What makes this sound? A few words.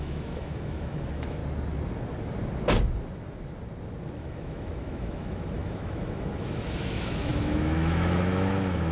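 car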